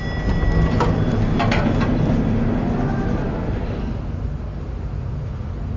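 Elevator doors closing with a few sharp clicks about a half to one and a half seconds in, then the low steady hum of the elevator car, slowly fading.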